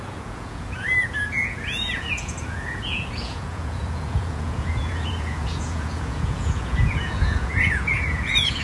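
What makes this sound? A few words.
bird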